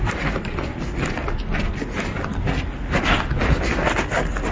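Footsteps walking on pavement, a regular run of short steps, over a steady low background hum.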